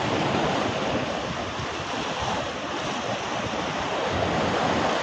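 Sea surf washing steadily against the shore, with some wind on the microphone.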